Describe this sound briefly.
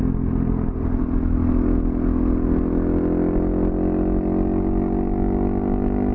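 2019 KTM 690 SMC R's single-cylinder engine breathing through an Arrow Thunder slip-on exhaust with its dB killer fitted, heard while riding.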